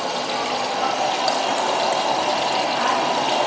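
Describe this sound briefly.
Steady hiss of a gas burner heating oil in a wok, with a few light clicks of a spoon against a steel mixing bowl.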